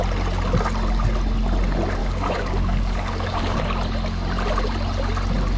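River water lapping and trickling against the side of a boat, over a steady low hum.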